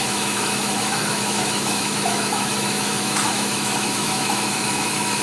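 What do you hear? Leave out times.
A steady machine hum with a strong low tone and several fainter, higher steady tones.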